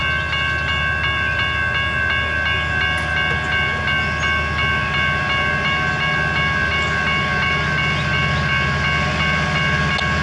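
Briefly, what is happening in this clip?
Railroad crossing warning bell ringing steadily as a BNSF coal train led by two EMD SD70MAC diesel locomotives approaches.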